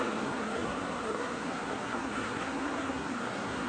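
Steady mechanical hum of room background noise, with a faint click of cutlery just after the start.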